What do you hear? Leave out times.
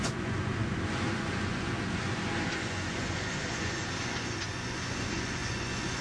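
Sawmill machinery running: a loud, steady mechanical din of roller conveyors and saw units, with a few sharp knocks as the timber moves through.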